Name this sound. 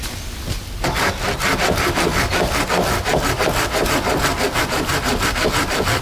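hand saw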